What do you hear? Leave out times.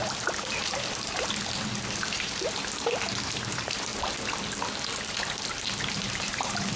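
Light rain falling onto creek water: a steady patter of many small scattered drops.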